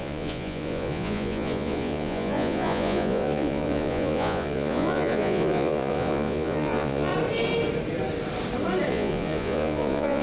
Ambience noisy crowd in large terminal room at the airport,
5.1 sound
airplane, airport, arrival, baggage, traveler